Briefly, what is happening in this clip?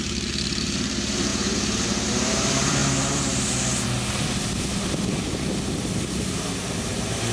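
1994 Toyota pickup's engine revving as it drives through a mud pit, the pitch climbing and dropping again and again as the throttle is worked over a steady low drone.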